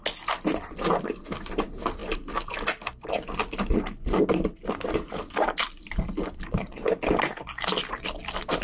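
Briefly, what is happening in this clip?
Close-miked eating of spicy scallops: wet chewing and mouth smacks in irregular clicks.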